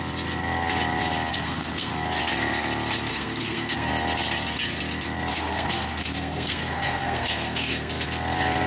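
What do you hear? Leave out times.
Backpack brush cutter's small engine running while cutting grass and weeds.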